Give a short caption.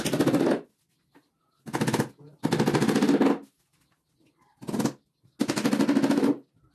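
Power tool with a fast rattling hammer, run in paired bursts: a short blip of the trigger.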